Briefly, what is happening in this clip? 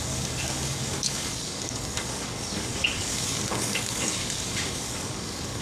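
Marinated chicken kebabs sizzling over charcoal on a kettle grill, a steady hiss.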